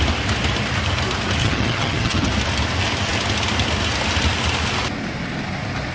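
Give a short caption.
HO-scale model trains running on the layout's track.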